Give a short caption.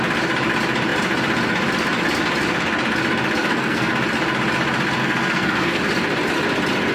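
Massey Ferguson 241 DI tractor's three-cylinder diesel engine idling steadily, just started cold on its electric self-starter and not revved.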